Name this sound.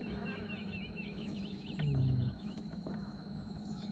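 birds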